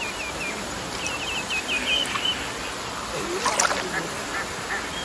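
Canada goose honking, one louder call about three and a half seconds in, over a steady outdoor background hiss, with a few short high chirps in the first half.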